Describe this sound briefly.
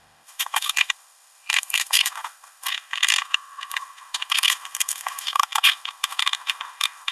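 Fast-forwarded handling sounds: fingers pressing and rubbing an adhesive vinyl skin onto an iPod touch and shifting the device on a table, heard as irregular clusters of quick scrapes and taps, sped up and thin-sounding.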